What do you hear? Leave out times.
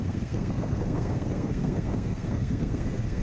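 Raycus 20 W fiber laser marking machine running while it engraves a photo onto a metal pendant: a steady hum and rush with a thin, constant high whine.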